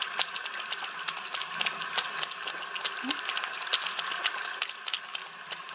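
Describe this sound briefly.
Two young cats lapping milk from a ceramic bowl.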